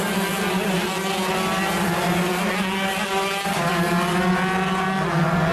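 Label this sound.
kart engine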